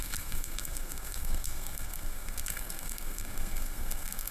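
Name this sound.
crackling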